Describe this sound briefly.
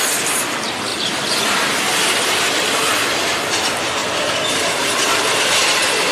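Double-stack intermodal freight train's well cars rolling past close by at speed: a steady, loud noise of steel wheels on rail with no let-up.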